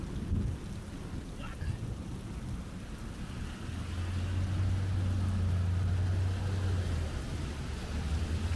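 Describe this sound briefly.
Steady rain and wind noise on a wet city street.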